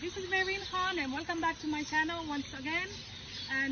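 A woman speaking in a run of syllables with a fairly high voice, over a faint steady hiss.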